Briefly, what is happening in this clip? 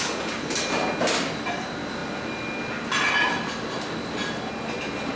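Commercial kitchen background: a steady machine hum with intermittent clinks and clatters of dishes, pans and utensils.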